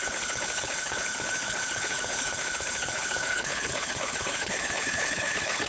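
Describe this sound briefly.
Yanmar K6 single-cylinder diesel stationary engine running steadily, with a fast, hard knocking beat.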